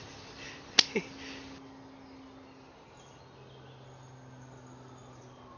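A man's laugh trails off at the start, then a single sharp click about a second in. After that there is only a faint riverbank background with a low steady hum and a few thin high bird chirps toward the end.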